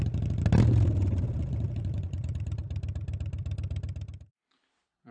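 Motorcycle engine starting with a sharp rev about half a second in, then running with rapid, even firing pulses, cut off abruptly about four and a half seconds in.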